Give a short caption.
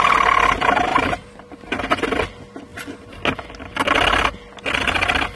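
Swiss Army knife saw blade cutting through a grey plastic enclosure: long runs of fast back-and-forth rasping strokes with brief pauses.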